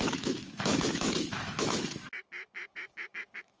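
Three shotgun blasts in quick succession over the first two seconds, each with a ringing tail, as hunters fire at ducks flying overhead. Then a rapid, evenly spaced run of about eight quacks.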